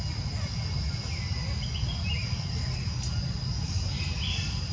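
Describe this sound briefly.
Insects droning in steady high-pitched tones, with a few short chirps scattered through, over a steady low rumble.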